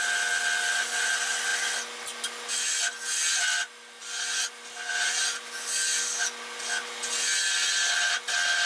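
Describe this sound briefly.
Wood lathe spinning a cherry wood blank with a steady hum.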